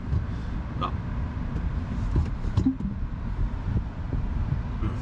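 Low, steady rumble of road and tyre noise inside the cabin of a Tesla Model Y as the electric car moves slowly toward a parking curb, with a few faint clicks.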